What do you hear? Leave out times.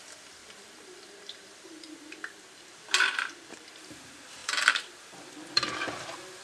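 Beef pieces being scooped out of hot frying oil with a wire spider strainer, the oil sizzling steadily, with a few sharp metal clinks and scrapes of the strainer against the pan and the aluminium bowl.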